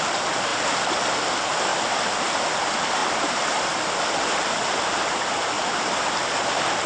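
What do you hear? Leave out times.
A shallow, fast-flowing river rushing steadily over stones and rocks.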